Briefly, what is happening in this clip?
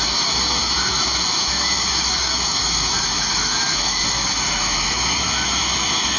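Loud, steady rush of a waterfall pouring over rock ledges.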